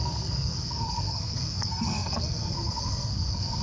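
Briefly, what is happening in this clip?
Insects droning steadily at one high pitch over a low rumble.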